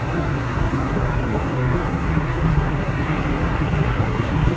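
Steady low road noise of a car driving on a wet road, heard from inside the cabin: engine and tyre hiss with no sudden sounds.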